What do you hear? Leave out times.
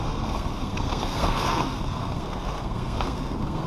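Tarp rustling and swishing as it is pulled and draped over a branch, a few soft swishes and a small click, over a steady low rumble of wind on the microphone.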